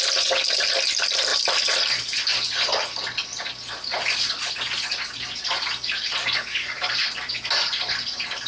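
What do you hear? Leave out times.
Chicken wings sizzling and crackling in an electric deep fryer's hot oil.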